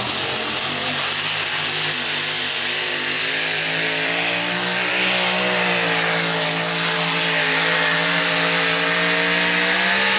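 Two-wheel-drive pulling truck's engine running flat out as it drags the weight-transfer sled, holding a high, steady pitch that dips slightly and recovers midway. Near the end it cuts off abruptly as the truck stops at the end of its pull.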